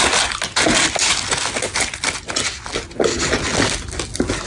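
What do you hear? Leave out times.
Close-up chewing and biting of a sub sandwich: soft, scattered crunchy mouth sounds.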